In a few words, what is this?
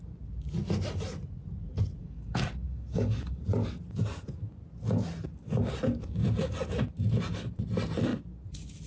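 kitchen knife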